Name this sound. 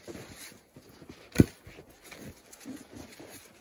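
firewood, corvid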